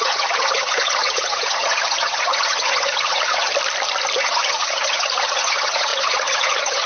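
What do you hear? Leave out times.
Running water trickling steadily, a fine crackling hiss with no deep sound in it.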